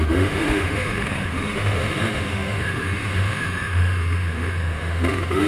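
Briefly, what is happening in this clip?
Engine of an off-road trail vehicle running under riding load, the revs rising and falling again and again as the throttle is worked.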